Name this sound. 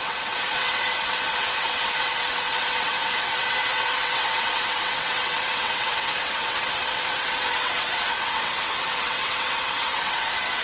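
CNC router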